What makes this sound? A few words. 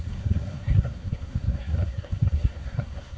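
bird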